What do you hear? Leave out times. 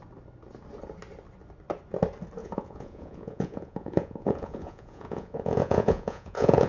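Crinkling and tearing of plastic wrap and rustling, scraping cardboard as a sealed trading card box is unwrapped and handled.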